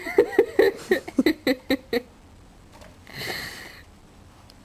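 A woman giggling: a quick run of short, high, bouncing laughs for about two seconds, then one long breathy exhale about three seconds in.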